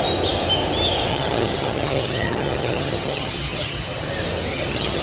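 Rural ambience: a steady low hiss with scattered short, high bird chirps.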